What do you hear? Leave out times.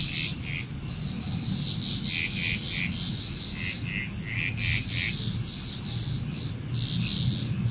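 A chorus of frogs calling in short, rapidly pulsed bursts, one after another, with a steady high-pitched insect trill behind.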